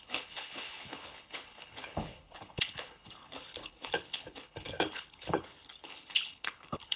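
A person eating rice with her fingers close to a phone microphone: chewing and lip smacks, with irregular soft clicks and scrapes of fingers against the plate.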